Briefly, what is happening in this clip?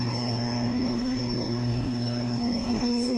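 A steady hum with a thin high whine above it, the lower hum dropping out briefly a few times, with a few faint clicks.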